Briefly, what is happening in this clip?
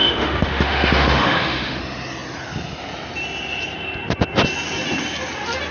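A vehicle passing on the highway.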